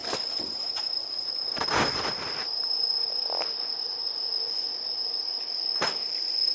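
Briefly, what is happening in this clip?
Insects trilling steadily at one high pitch, with a few sharp clicks and knocks scattered through.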